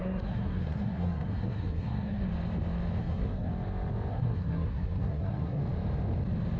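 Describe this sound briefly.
Sport motorcycle engine running steadily at road speed.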